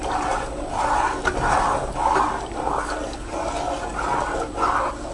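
Spoon stirring thick chocolate gravy in a saucepan, a soft scraping swish that repeats in a steady rhythm of about two strokes a second.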